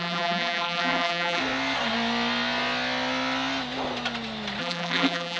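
Corsa kit car's rally engine running at high revs, heard from inside the cockpit. Its pitch drops sharply on an upshift right at the start, climbs slowly, then falls with two quick jumps up from downshifts near the end. Each gear change of the Sadev sequential gearbox is marked by a sharp clack.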